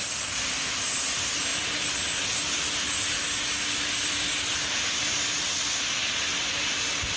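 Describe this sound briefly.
Drag racing cars' engines running loud and steady at the starting line.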